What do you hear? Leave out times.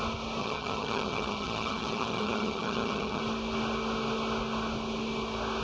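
Loud running noise of a Seibu 2000 series electric train (set 2055F) under way: wheels on rail with a steady motor hum, its upper tone stepping slightly lower a few times.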